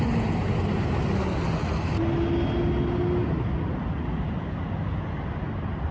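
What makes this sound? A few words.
traffic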